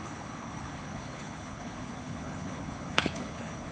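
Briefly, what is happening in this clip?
Steady high drone of crickets or other insects.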